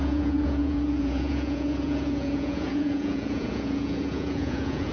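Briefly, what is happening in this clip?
A vehicle engine running steadily at a constant pitch.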